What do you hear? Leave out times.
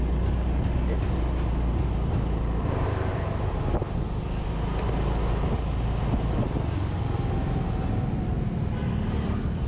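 Yamaha 125 cc single-cylinder scooter riding at low city speed: a steady low rumble of engine and road noise, with street traffic around.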